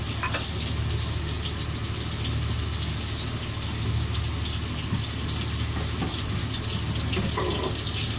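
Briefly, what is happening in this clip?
Chicken schnitzel frying in hot oil: a steady sizzle over a low, even hum, with a few light clicks.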